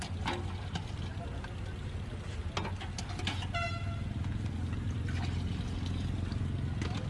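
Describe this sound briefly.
Busy night street ambience with a steady low traffic rumble.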